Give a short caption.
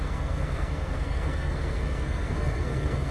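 Harley-Davidson Low Rider's V-twin engine running steadily at low road speed, a heavy low engine note with a faint higher whine that drifts slowly in pitch.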